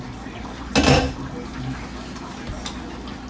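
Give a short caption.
Metal cookware clanking.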